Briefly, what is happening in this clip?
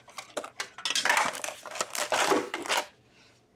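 Metal Upper Deck hockey card tin being opened by hand: the tin lid clinks and rattles, and foil card packs rustle and scrape against the metal as they are handled. The clatter comes in uneven bursts.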